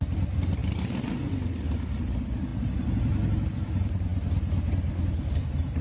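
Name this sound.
motorcycle engine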